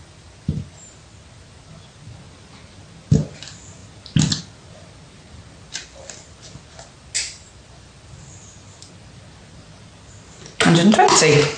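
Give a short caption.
Light clicks and knocks from a plastic paint bottle being squeezed over a plastic cup.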